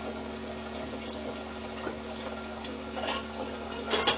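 Water being poured from a pot into a pressure cooker of soaked chickpeas, a steady splashing pour, with a couple of light knocks near the end.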